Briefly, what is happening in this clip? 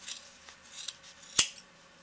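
Scissors snipping through a rolled cone of wool prefelt.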